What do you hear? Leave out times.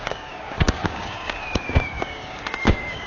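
Fireworks going off: irregular sharp bangs and pops, some loud.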